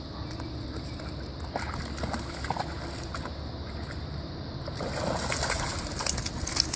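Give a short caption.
A dog wading and splashing through shallow creek water, its collar tags jingling as it moves.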